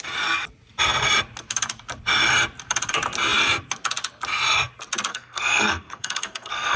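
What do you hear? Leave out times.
Hand ratchet turning a counterbore cutter on a Caterpillar 3406 diesel block.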